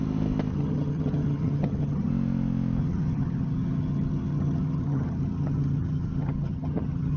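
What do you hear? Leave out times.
Yamaha YZF-R125's single-cylinder 125 cc four-stroke engine running under the rider. Its pitch climbs and drops back at several gear changes.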